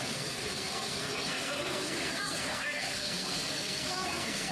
Dubrovnik, July 1992, washing the pavement after 9 months of siege - Stradun, 1992, water finally
main street of old Dubrovnik, voices of inhabitants, swallows, city-tower bells, voices of workers openning access to water, jet of water